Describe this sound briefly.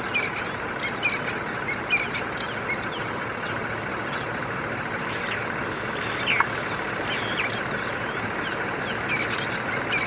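Steady running of nearby vehicle engines, with many short bird chirps scattered throughout.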